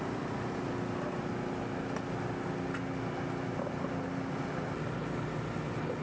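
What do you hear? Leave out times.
An engine running steadily.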